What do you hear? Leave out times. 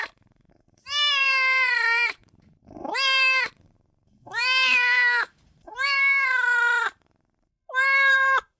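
Domestic cat meowing over and over, about fifteen drawn-out calls that each rise and fall in pitch.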